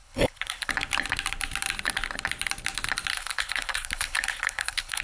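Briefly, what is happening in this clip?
Keychron Q1 aluminium mechanical keyboard with stock plate and case foam, factory-lubed Gateron Pro Red linear switches and OSA double-shot PBT keycaps, typed on fast and continuously.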